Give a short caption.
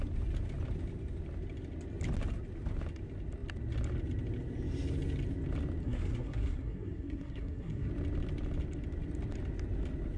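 Inside-cabin noise of a Nissan Y62 Patrol driving slowly on a rough dirt track: a steady low rumble from the V8 and tyres.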